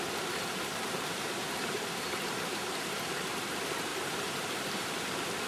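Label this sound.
waterfall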